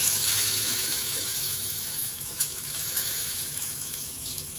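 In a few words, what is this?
frying fish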